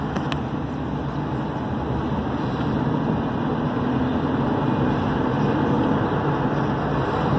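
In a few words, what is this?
vehicle interior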